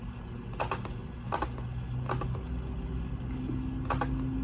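Computer mouse button clicking four times, about three-quarters of a second apart, over a faint low steady hum.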